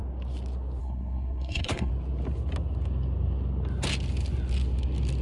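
A steady low rumble, like a motor running, with two sharp clicks, one about one and a half seconds in and one about three and a half seconds in.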